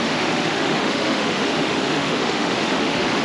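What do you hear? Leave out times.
Mountain stream rushing and cascading over boulders, a steady water noise that grows gradually louder as it comes closer.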